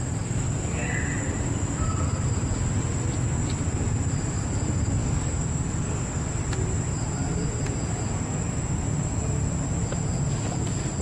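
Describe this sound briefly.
Steady high-pitched drone of insects.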